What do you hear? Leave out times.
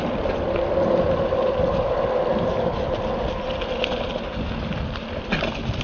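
Mountain bike rolling along a dirt singletrack: the knobby tyres give a steady hum that wavers in pitch with speed, with scattered clicks and rattles from the bike over bumps.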